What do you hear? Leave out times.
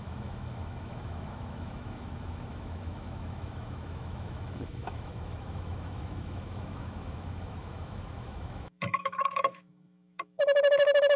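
A steady hiss and low hum.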